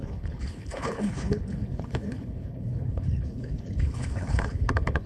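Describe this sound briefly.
Water splashing and sloshing as the angler strikes and fights a hooked fish at the surface.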